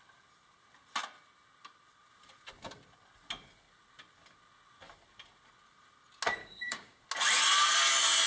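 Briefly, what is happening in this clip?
A few light knocks and clicks.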